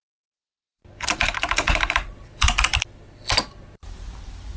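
Computer keyboard typing: a quick run of keystrokes starting about a second in, a shorter second run, then a single keystroke.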